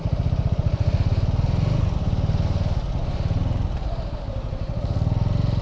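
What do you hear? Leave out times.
TVS Apache RTR 200's single-cylinder engine running as the motorcycle is ridden, its deep note rising and falling several times.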